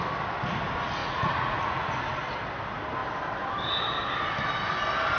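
Volleyballs being hit and bouncing in a busy indoor sports hall, several sharp ball impacts over a steady, echoing hubbub of players and spectators.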